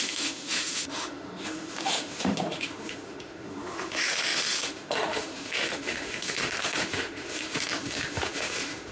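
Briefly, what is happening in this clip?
Packaging and a small cardboard box being handled and opened.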